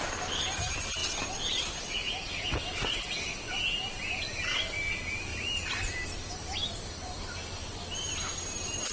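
Forest birds chirping in many short, quick calls over a steady background hiss, with a thin high insect whine at the start and again near the end.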